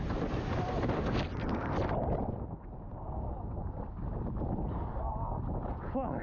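A windsurfing crash heard through an action camera. It opens with a loud rush of wind and splashing spray as the rider goes down into the sea, about two seconds long. After that comes duller, muffled water sloshing and gurgling around the wet camera as he swims among the boards.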